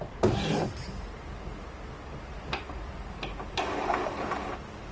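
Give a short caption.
Epson XP-247 inkjet printer powering up.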